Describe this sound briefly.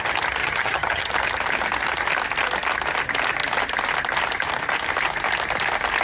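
A crowd of a few dozen people applauding, many hands clapping at once at a steady level.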